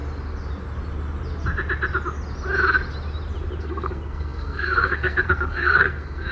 workum: suderséleane - the city, the country & me: frogs
the city, the country & me: june 25, 2015
Workum, Netherlands